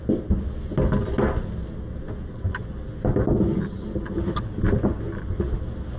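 A large triple-fold cardboard game board being handled and propped up against a cloth-covered surface: irregular knocks and thumps with rubbing and scraping, the loudest about a second in.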